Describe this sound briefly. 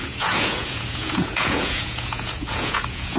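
Hands stirring and scooping a dry feed mix of maize grains and bran in a plastic tub: a grainy rustling.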